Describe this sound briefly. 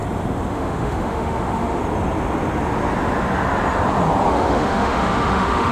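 Road traffic: two vehicles pass one after the other, each swelling up and fading away, over a steady background hum.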